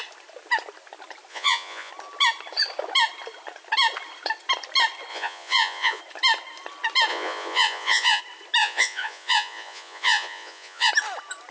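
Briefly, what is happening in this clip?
Eurasian coots calling.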